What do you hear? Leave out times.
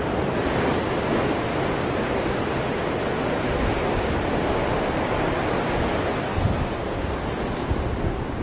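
Surf breaking and washing up a sandy beach, a steady rushing wash of waves.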